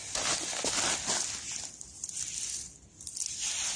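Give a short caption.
Dry pine needles and leaf litter on the forest floor crackling and rustling, with many small irregular clicks.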